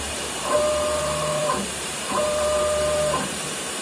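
The mill's Z-axis drive motor, driving the spindle through a worm drive and rack and pinion, makes short moves of about a second each, three times, with a steady whine and a low hum under it. It is being jogged up and down in 1 mm steps against a dial gauge to check the Z-axis accuracy.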